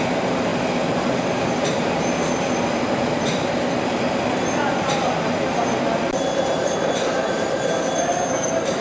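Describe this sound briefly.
Automatic roti-making machine running: a steady mechanical clatter of rollers and conveyors with a sustained squealing tone.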